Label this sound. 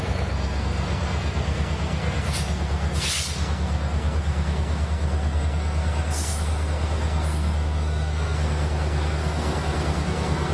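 passenger train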